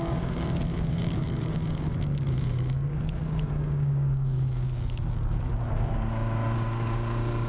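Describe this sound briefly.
Peugeot 106 track car's four-cylinder engine with Jenvey throttle bodies, heard from inside the cabin, driven hard on track.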